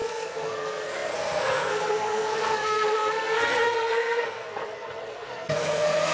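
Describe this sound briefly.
2010 Formula One cars' 2.4-litre V8 engines passing one after another at high revs. Their pitch rises and falls over and over as they accelerate, shift and brake, with several cars often heard at once.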